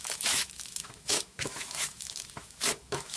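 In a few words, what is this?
slime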